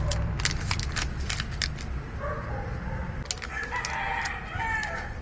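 A rooster crowing, most clearly in the second half, over the crackle and clicks of a plastic-and-foil pouch being handled.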